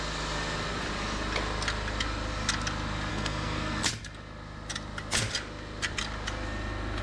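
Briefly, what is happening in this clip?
Pneumatic framing nailer driving nails into wooden floor joists.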